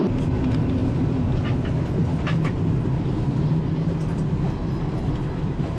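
Steady low hum inside a Boeing 737-800 airliner cabin, with a few faint clicks.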